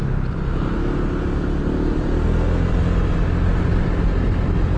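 Motor scooter engine running steadily under way, a low drone mixed with road and wind noise, its pitch rising a little about two seconds in.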